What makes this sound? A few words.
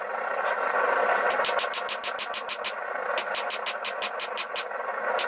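hammer on anvil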